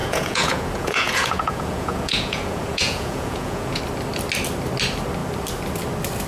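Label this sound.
kitchen handling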